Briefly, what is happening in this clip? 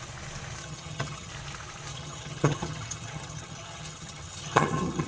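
Goat head meat and masala frying in oil in a karahi, with a steady sizzle. A wooden spatula stirs it, knocking against the pan a few times.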